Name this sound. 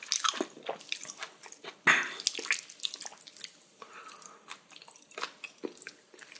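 chewing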